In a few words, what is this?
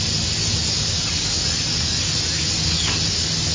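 aerosol spray can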